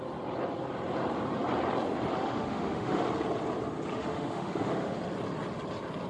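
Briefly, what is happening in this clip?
Formation of piston-engined propeller aerobatic planes flying past overhead, their engines droning together.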